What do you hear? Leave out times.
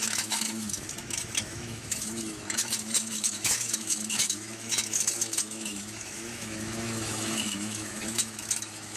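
Tractor engine running steadily while a hydraulically driven under-vine rotary mower head spins through dry grass and soil. A dense, irregular crackle of sharp metallic clicks rides over the hum as the cutter flings grit and small stones against its housing.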